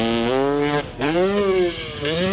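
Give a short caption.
Freestyle motocross dirt bike engine revving hard on the run-up to a jump ramp. The pitch climbs in a few pulls with short breaks between them.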